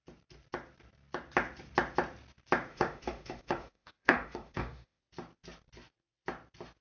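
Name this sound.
knife chopping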